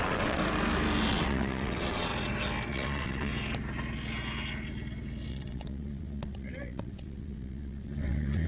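Engine of the towing rig running at a steady idle, revving up and settling back about eight seconds in.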